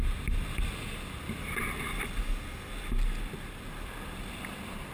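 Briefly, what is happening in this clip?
City car traffic passing through an intersection.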